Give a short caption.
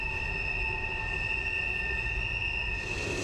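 Loaded coal hopper train rolling through a tight curve, its wheel flanges squealing in several steady high tones over a heavy low rumble.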